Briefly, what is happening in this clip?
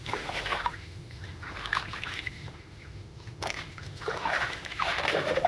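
Irregular splashing and sloshing in shallow paddy water.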